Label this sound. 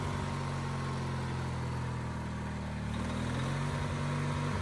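engine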